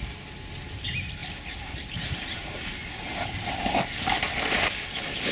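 Water splashing and dripping as a mesh landing net holding a carp is lifted out of reedy shallows, faint at first and getting louder and more broken toward the end.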